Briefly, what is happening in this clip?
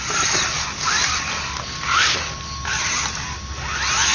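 Electric motor and gears of an RC scale crawler truck whining under throttle as it churns through deep mud.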